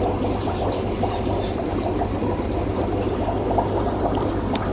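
Air bubbling up through an aquarium sponge filter: a steady gurgle of many small bubbles, with a low steady hum beneath.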